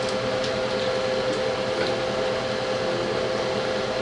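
A steady mechanical hum holding one constant mid-pitched tone, with a few faint light clicks.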